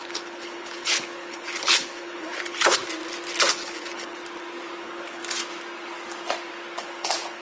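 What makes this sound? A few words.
kitchen knife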